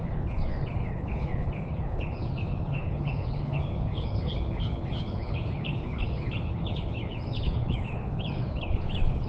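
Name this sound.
bird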